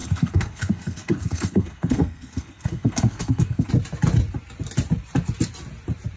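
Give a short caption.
A cat's paws thumping and slapping on a laminate floor as it pounces after a laser dot.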